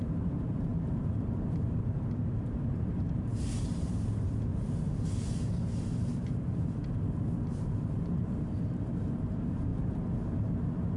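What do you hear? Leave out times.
Steady low drone of a car's engine and tyre noise heard from inside the cabin while driving on a snowy road.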